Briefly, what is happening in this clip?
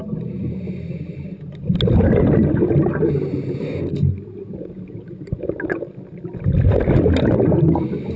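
Scuba diver's regulator exhaust heard underwater.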